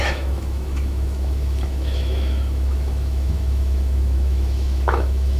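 A steady low hum throughout, with a short sound just after the start. About four and a half seconds in comes a short gulp as a man swallows beer drunk from a glass mug.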